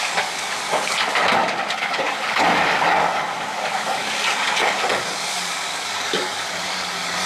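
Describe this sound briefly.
Aveling-Barford machine's engine running steadily.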